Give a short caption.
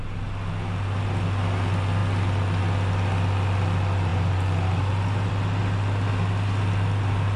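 John Deere tractor engine running at steady revs.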